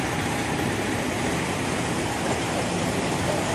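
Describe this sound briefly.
Steady low rumble of idling vehicle engines.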